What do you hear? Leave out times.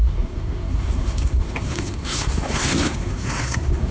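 Footsteps and rustling as someone walks around outdoors holding the recording phone, over a low rumble.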